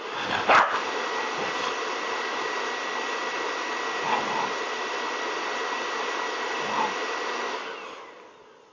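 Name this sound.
hair dryer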